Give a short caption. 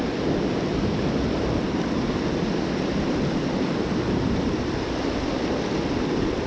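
Mountain stream rushing over rocks below a small waterfall: a loud, steady rush of water.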